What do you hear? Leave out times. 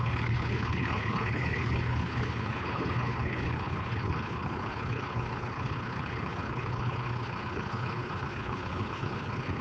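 Manitou Ranger backhoe loader's diesel engine running steadily, its sound swelling and easing as the hydraulics hold and shift the machine on its bucket and stabilisers.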